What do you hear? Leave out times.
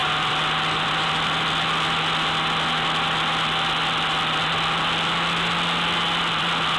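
Motorcycle engine running at steady road speed, its pitch rising slightly and easing off, under a loud, constant rush of wind on the microphone.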